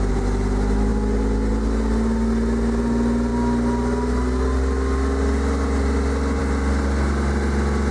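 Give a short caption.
Porsche Cayman's TPC-built 3.7-litre turbocharged flat-six running on its first start: it idles.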